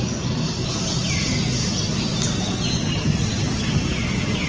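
A high call that falls in pitch and then levels off, repeated several times about every second and a half, over a steady low background rumble.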